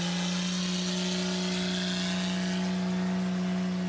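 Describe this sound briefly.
1997 Jeep Cherokee's straight-piped 4.0-litre straight-six held at high revs in a one-wheel burnout, the spinning rear tyre squealing on the pavement.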